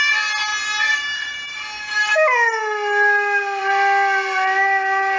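Saluki howling: one long howl begins about one and a half seconds in, dipping slightly in pitch and then held steady. Before it, an emergency-vehicle siren sounds as steady held tones, the sound the dog is howling along with.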